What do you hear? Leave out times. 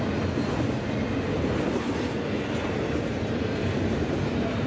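Double-stack intermodal freight train's container well cars rolling past, a loud steady rumble of steel wheels on rail with occasional knocks.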